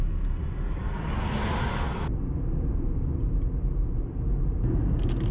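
Road and engine noise inside a moving car's cabin: a steady low rumble. A hiss swells to about one and a half seconds in and then cuts off suddenly, and a few short ticks come near the end.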